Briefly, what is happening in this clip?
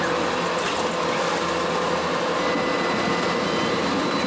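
Inside a moving tram: the steady running noise of wheels on rails and the motors, with a constant hum and occasional clicks and rattles from the car.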